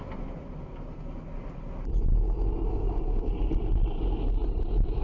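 Dash-cam audio of vehicles driving: steady road and engine noise from a vehicle on the move. About one and a half seconds in it cuts abruptly to a louder, deeper rumble of a car driving.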